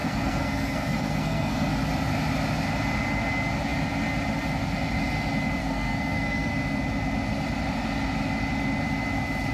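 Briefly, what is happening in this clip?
Case IH 7230 combine harvester running under load while cutting and threshing wheat: a steady engine and machinery drone with a thin, steady high whine on top.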